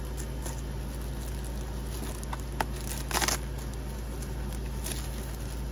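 Scissors snipping through a clear cellophane sleeve, with soft clicks and plastic crinkling as it is opened. The loudest crinkle is a short one just past halfway.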